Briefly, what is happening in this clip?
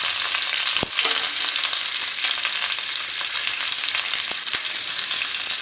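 Hot coconut oil and ghee sizzling and crackling steadily in a stainless steel pan of mustard seeds, curry leaves and dried chillies, the tempering for a spiced snack.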